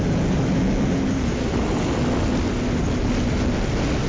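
Kawasaki ER-5's parallel-twin engine running at road speed with a steady note, under a heavy rush of wind on the microphone.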